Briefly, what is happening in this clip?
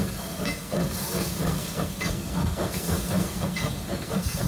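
J. Neils Lumber Co. Shay #5 geared steam locomotive moving slowly with a coach train: repeated bursts of steam hissing over a steady low rumble.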